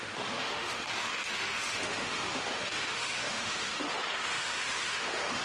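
Ice hockey skate blades scraping across the ice, with several sharp clacks of sticks hitting the ice and puck.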